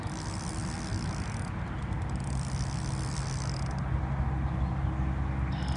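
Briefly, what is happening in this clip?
Fishing reel being cranked in short spells with brief pauses, its gears whirring and clicking as a jigged lure is retrieved.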